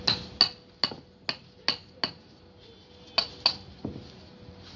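Hand hammer striking interlocking bricks to seat them on the wall: six sharp knocks about every half second, then after a pause three more.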